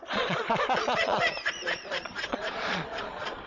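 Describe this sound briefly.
A person snickering and laughing in quick bursts, mixed with talk.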